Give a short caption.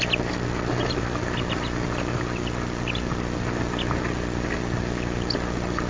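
Wood duck ducklings peeping: scattered short, high peeps coming irregularly, over a steady low hum.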